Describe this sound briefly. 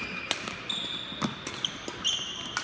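Badminton rackets striking a shuttlecock in a fast doubles rally.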